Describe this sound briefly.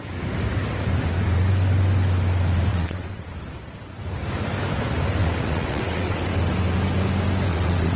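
Steady rushing noise of wind and water on a flooded city street, with a low rumble of traffic.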